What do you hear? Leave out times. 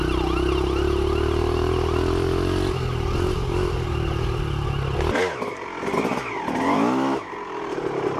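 Dirt bike engines at speed: first a steady drone.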